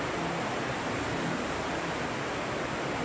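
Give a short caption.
A steady, even rushing hiss with no breaks, as loud as the speech around it, with a faint thin high tone running through it.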